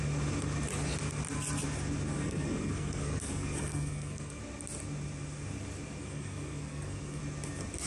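Steady low hum of a running projector's cooling fan, with a few faint clicks.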